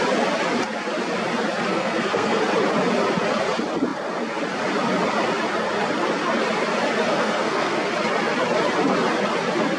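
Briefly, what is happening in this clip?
Continuous rush of rough surf and breaking waves.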